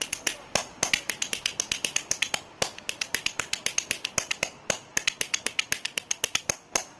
Montreal: Rue St. Catherine - Rue St. Catherine
equipment used: Nagra Ares MII
Spoon Player busking in the street